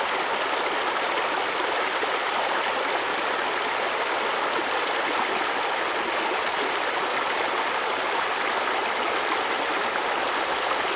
中路坑溪, 埔里鎮桃米里, Taiwan - small Stream
small Stream
Zoom H2n MS+XY